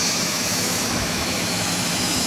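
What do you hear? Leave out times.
Hot-air rework station blowing a steady, airy hiss of hot air onto a phone circuit board, melting the solder so the charging connector can be lifted off with tweezers.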